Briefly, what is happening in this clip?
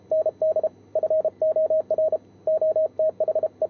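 Morse code sidetone from a ham transceiver.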